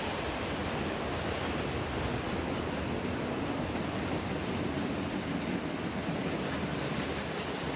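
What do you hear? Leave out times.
Freight train of autorack cars rolling past: a steady rush of steel wheels on rail, with no locomotive engine or horn heard.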